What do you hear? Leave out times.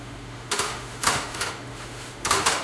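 Metal baking sheet clattering against the wire rack of a wall oven as it is slid in, a few sharp clicks and scrapes.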